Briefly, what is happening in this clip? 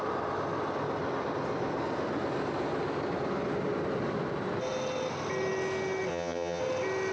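Steady hubbub of a busy exhibition hall.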